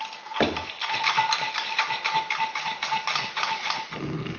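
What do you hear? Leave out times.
Running water splashing, with irregular clicks through it.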